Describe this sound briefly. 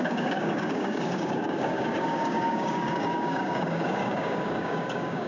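A Tatra T3 tram set passing close by: a steady rumble of steel wheels on the rails with the running noise of the cars.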